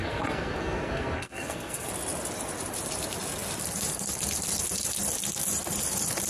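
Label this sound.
shower sprayer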